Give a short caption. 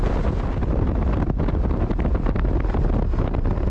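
Wind rushing over a helmet-mounted microphone on a moving motorcycle, over the steady low drone of its engine and tyres.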